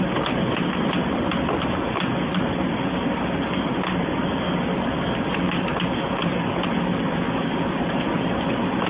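Irregular clicks and taps on a laptop's keys and trackpad as it is operated, over a steady hum.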